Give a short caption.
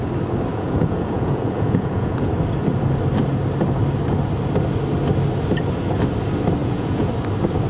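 Steady low rumble of road and wind noise inside a car driving along a highway, with a few faint ticks.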